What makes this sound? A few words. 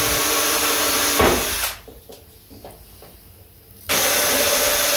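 power tool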